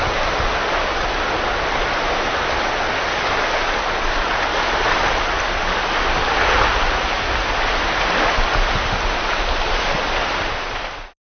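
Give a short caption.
Steady rushing outdoor noise.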